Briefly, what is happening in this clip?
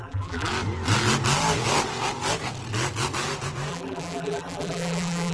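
Monster truck engine revving hard, its pitch climbing and falling repeatedly.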